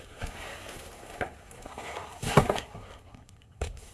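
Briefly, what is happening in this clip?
Packaging being handled during an unboxing: crinkling wrap with scattered sharp knocks and taps.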